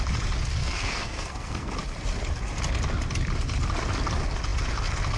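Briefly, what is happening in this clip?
Mountain bike descending forest singletrack: tyres rolling over dirt and dry leaf litter, with sharp clicks and knocks as the bike rattles over bumps, and a low wind rumble on the microphone.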